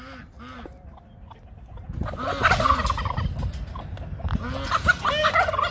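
Domestic tom turkey gobbling: two short calls, then longer runs of quick repeated calls through the middle and near the end.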